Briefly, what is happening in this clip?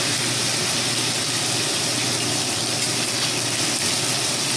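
Kurobuta pork steak pieces sizzling on a hot teppanyaki griddle, a steady hiss that swells louder at times. A few sharp clicks and scrapes come from the metal spatula and fork working the meat, over a steady low hum.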